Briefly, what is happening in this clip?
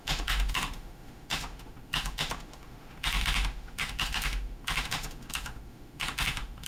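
Typing on a computer keyboard: quick bursts of keystrokes separated by short pauses.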